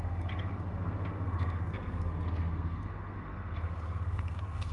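Spinning reel being wound in as a hooked filefish is brought to the bank: a steady low mechanical hum with light scattered clicks.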